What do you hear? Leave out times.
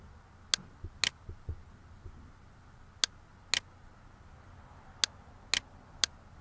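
Computer mouse button clicking.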